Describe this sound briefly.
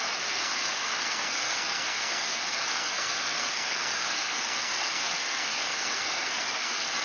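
Heavy downpour: dense rain falling steadily, with water streaming off the roof edge in a continuous rush.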